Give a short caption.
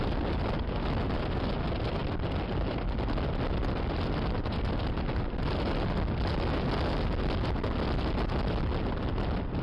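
Wind rushing and buffeting the microphone through an open side window, over the engine and road noise of a classic car driving at steady speed.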